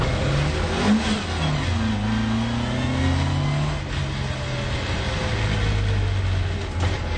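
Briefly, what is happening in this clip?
Mk2 Ford Escort engine driven hard, heard from inside the cabin. The revs climb and drop repeatedly as it is worked up and down through the gears and off and on the throttle.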